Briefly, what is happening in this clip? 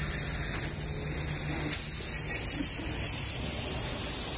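Steady hiss of a pressure washer's high-pressure water spray, with a low hum from the running machine beneath it.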